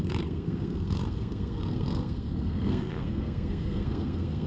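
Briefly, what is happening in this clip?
Motorcycle cruising at freeway speed, heard from the rider's own helmet microphone: steady wind rush mixed with engine and road noise.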